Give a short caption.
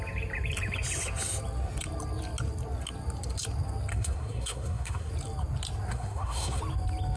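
Charred grilled fish being picked apart by hand, with many small crackles, scrapes and chewing sounds over a low steady rumble; birds chirp faintly now and then.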